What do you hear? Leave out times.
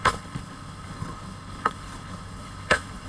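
Large knife chopping frog meat on a round wooden chopping board.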